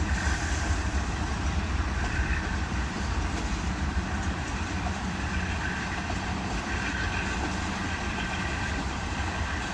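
Loaded ethanol tank cars of a Providence and Worcester freight train rolling past, a steady rumble of steel wheels on the rails.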